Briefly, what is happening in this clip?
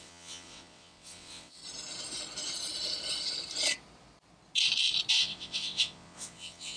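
Tinplate parts of a toy submarine scraping, rubbing and clinking against metal in several short bouts with pauses between them.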